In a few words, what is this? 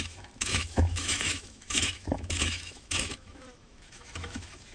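digging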